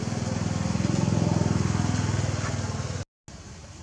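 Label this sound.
motor vehicle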